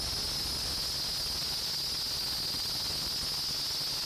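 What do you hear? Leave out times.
Small quadcopter drone's motors and propellers running in flight, heard from the onboard camera.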